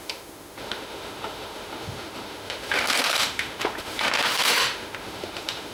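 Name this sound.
pouring water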